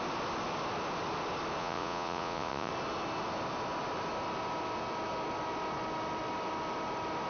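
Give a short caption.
Onboard sound of an electric Funjet delta-wing model in fast flight: a loud, steady rush of air over the camera with the brushless motor and pusher propeller whining at several steady pitches.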